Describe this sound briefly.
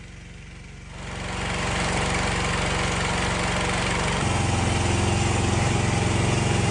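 A mini skid steer's 13-horsepower engine runs steadily near idle, powering the hydraulics of a log splitter attachment.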